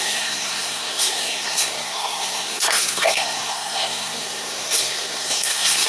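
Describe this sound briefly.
Macaques eating corn.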